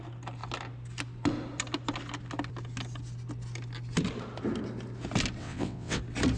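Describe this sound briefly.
Clicks, knocks and plastic rattling as the air filter housing on a Bobcat S570 skid steer is opened and the old air filter worked loose by hand, over a steady low hum.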